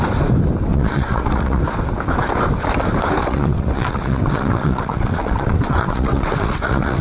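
Wind buffeting the microphone over the rattle and clatter of a mountain bike's tyres and frame rolling fast over loose rocks, with many small knocks throughout.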